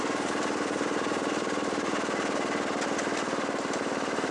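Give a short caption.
Ride-on miniature railway locomotive running along the track, a steady hum of the running loco under fast clicking from the wheels and rails.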